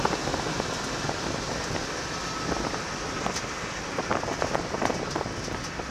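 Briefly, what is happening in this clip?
Wind rushing over an exterior, wing-mounted camera together with the rumble and rattle of a Norseman bush plane rolling along the runway after landing, with many small clicks, slowly fading as the plane slows.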